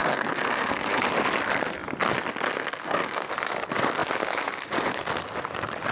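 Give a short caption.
Plastic chip bag being crinkled and rustled loudly, a dense crackling that goes on with a couple of brief pauses.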